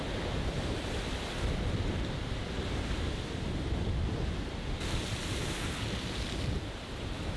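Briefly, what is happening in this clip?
Rough surf breaking and splashing against a jetty in a storm, with strong wind buffeting the microphone; the rushing swells and eases, with louder hissing surges now and then.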